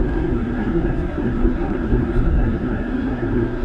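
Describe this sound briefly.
Steady cockpit hum of a Boeing 737 taxiing with its jet engines at idle, a constant drone with a few fixed tones over low rumble.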